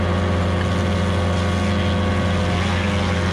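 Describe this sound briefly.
A farm engine powering corn-harvest machinery runs steadily.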